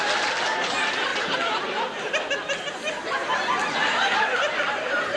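Studio audience laughing, many voices together, with clapping from the previous moment dying away in the first second.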